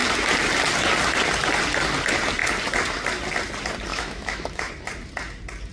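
Audience applauding. The clapping fades and thins to scattered single claps near the end.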